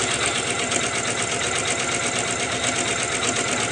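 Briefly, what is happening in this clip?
Usha Janome Memory Craft 450-E computerized embroidery machine starting up and stitching an embroidery design, its needle mechanism running in a fast, even rhythm.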